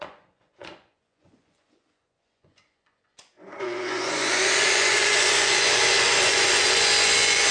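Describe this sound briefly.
A few light knocks.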